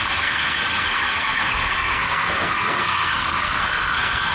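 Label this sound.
model train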